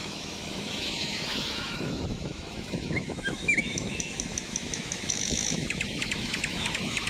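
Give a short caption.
Steady rumble of road traffic, with small birds chirping over it in quick, high-pitched runs of notes and a few short rising chirps.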